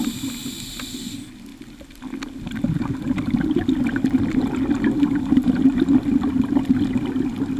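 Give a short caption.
Scuba diver breathing through a regulator underwater.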